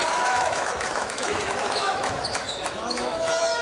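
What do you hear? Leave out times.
Basketball dribbled on a hardwood court in a large hall, the bounces over shouting players and crowd noise.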